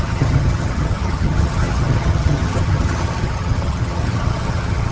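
Sightseeing boat's engine running with a steady low drone, mixed with wind noise on the microphone.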